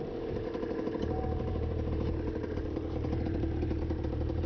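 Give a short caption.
A brief hiss of static.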